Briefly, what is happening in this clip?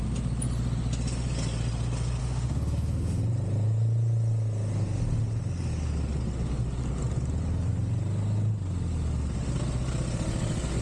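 Car engine running while driving, its low note rising and dropping in pitch several times as the car speeds up and slows, over a steady road rumble.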